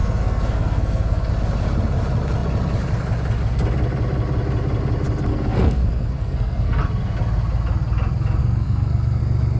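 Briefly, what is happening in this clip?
Small ferry boat's engine running steadily under way with a deep, even hum.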